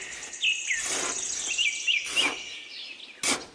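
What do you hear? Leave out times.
A small hand trowel digging and scraping in damp sand in many short, irregular strokes.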